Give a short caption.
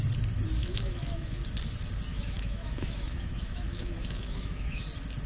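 Food frying in hot oil in a pan, the oil crackling with scattered sharp pops.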